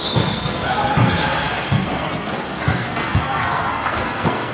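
Futsal ball being kicked and bouncing on the indoor court, about six sharp thuds echoing in the large hall, with high squeaks of shoes on the floor and players calling out.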